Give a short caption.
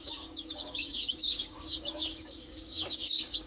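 Farmyard poultry calling in a busy run of short clucks and calls.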